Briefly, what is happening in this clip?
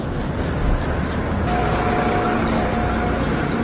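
Outdoor location ambience.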